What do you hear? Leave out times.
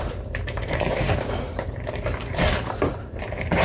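Hands tossing shredded raw cabbage, carrot and onion in a bowl: faint, irregular rustling and crunching of the vegetable strands.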